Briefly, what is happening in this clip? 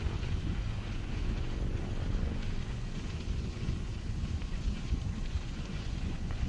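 Wind buffeting the microphone.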